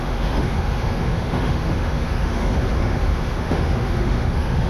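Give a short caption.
Shinano Railway electric train running at speed, heard from inside the passenger car.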